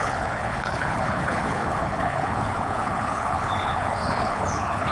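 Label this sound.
stream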